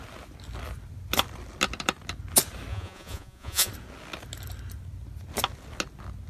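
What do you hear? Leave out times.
Scattered short clicks and taps from handling a pencil-type tire pressure gauge on a tire's valve stem, about eight or nine in all, over a low steady hum.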